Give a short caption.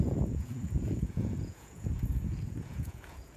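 A bicycle being ridden along a road.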